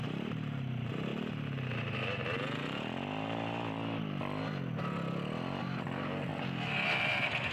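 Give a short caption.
Kawasaki KLX trail bike's single-cylinder engine running on a trail ride, revving up and dropping back over and over as the throttle is worked.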